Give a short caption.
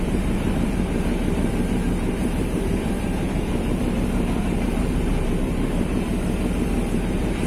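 Vapor blasting cabinet running: a steady hiss of the wet abrasive blast over the machine's low churning hum.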